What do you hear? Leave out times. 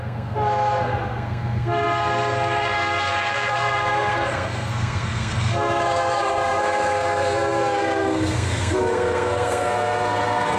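Horn of a CSX GE ES40DC diesel locomotive leading a double-stack freight train, sounding a series of long blasts with short breaks; the horn drops in pitch as the locomotive passes.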